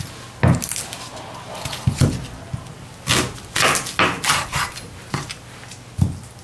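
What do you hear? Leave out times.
Kitchen knife cutting through a whole onion on a wooden cutting board: a series of irregular crunching cuts through the papery skin and knocks of the blade on the board.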